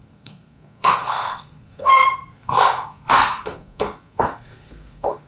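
Hollow plastic sand molds being handled and set down on a cloth-covered surface: a quick string of light plastic knocks and clatters, the loudest in the middle, one ringing briefly.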